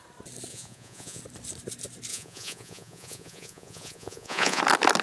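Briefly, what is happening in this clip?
A metal spatula scraping and tapping on a flat griddle as rice is chopped and stir-fried.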